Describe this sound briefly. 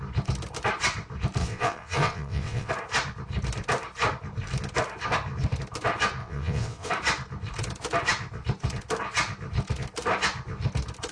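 Turntable scratching of a kick and snare drum sample, cut into a fast even rhythm by crossfader clicks. Each cycle is a 3-click orbit on the forward push and a 3-tear pause on the pull back, giving eight sounds per cycle, repeated without a break.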